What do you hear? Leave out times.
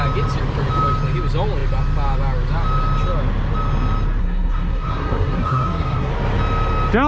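Loud backup alarm of a heavy truck beeping in a steady repeating pattern as the truck reverses, over the low rumble of its running engine.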